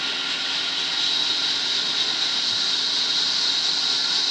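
Vertical wood band saw running steadily with a loud, even high-pitched hiss as a plank is fed through the blade.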